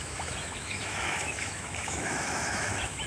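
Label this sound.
water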